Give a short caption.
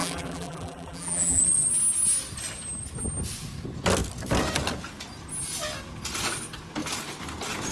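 Natural-gas automated side-loader garbage truck running, its air brakes hissing sharply several times.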